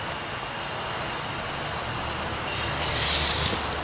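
Low, steady background rumble with a hiss that swells briefly about three seconds in.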